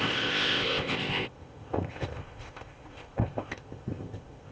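Cordless drill spinning a dry, larger-diameter valve seat cutter in a valve seat of a Toyota 3VZ-E cylinder head for about a second and a half, taking off the slight raised edge left by a smaller cutter. Then scattered clicks and knocks of tools being handled, one sharp knock a little past the middle.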